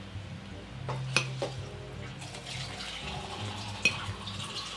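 Metal forks clinking and scraping against plates, with two sharp clinks about a second and a half and four seconds in, along with close, wet chewing of food.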